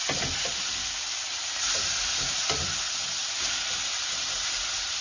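Flour-dredged chicken cutlets sizzling in oil and butter in a stainless steel skillet, a steady frying hiss. A few soft knocks in the first few seconds as the cutlets are turned with metal tongs.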